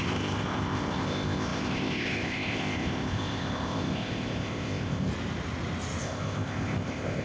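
Steady road traffic noise, with a vehicle engine running close by as a low hum.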